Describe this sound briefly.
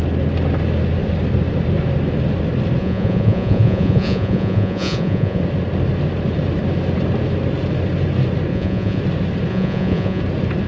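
Steady drone of a car's engine and tyres on a wet road heard from inside the cabin, with rain falling on the car.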